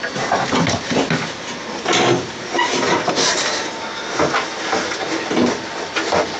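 Metal clunks, knocks and scrapes of an A-frame evaporator coil being handled and worked into a furnace cabinet, with a louder thump about two seconds in.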